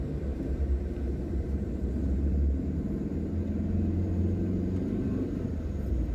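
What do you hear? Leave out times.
Steady low engine and road rumble of a moving car, heard from inside its cabin.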